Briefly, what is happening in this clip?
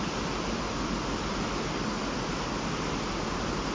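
River water rushing steadily.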